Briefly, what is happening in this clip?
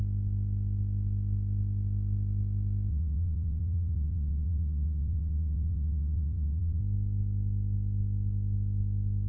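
Steady electrical hum, a low drone with a stack of higher overtones, unchanging throughout.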